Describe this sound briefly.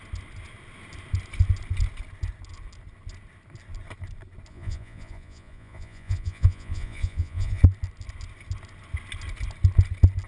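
Downhill mountain bike ridden fast down a rough dirt trail: irregular low thumps and wind buffeting the microphone, with light rattling of the chain and bike.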